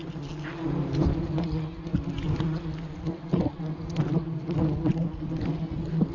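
A swarm of giant honey bees buzzing close by, a steady droning hum. Many short clicks and knocks sound over the hum.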